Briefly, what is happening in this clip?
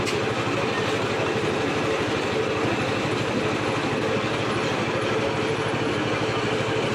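Engine-driven brick-crushing machine running steadily while bricks are fed in and crushed. A few sharp clicks stand out over the steady machine noise.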